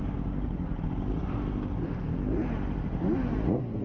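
Motorcycle engines idling steadily at close range, a low even rumble, with some brief wavering sounds in the middle part.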